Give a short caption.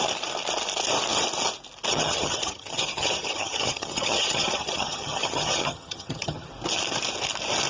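Clear plastic packaging bag crinkling as it is handled and pulled open, with the small packets of diamond-painting drills inside rustling.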